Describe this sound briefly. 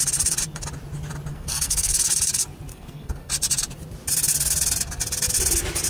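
Tip of a twin-tip marker rubbing across paper in quick strokes, a scratchy hiss that comes in bursts with short pauses, over a faint low hum.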